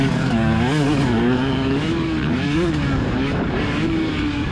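KTM motocross bike's engine revving hard under the rider, its pitch climbing and dropping several times as the throttle is worked through turns and rollers.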